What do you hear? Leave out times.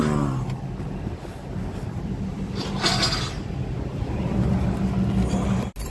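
Vehicle engine running with a steady low hum, split by abrupt cuts.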